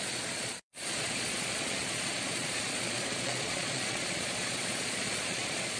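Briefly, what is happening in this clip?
Steady rushing of a small waterfall pouring into a pool.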